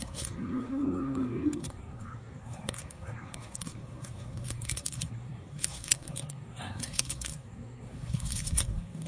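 Rustling and sharp clicks of a wet cast net being pulled and shaken by hand on grass as small fish are picked out of the mesh, scattered irregularly. About half a second in there is one short call of about a second, rising and then falling in pitch.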